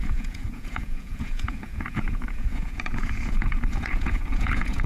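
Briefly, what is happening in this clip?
Mountain bike ridden fast over dirt singletrack: a steady low rumble of tyres and wind on the action camera, with frequent sharp rattles and knocks as the bike jolts over roots and bumps.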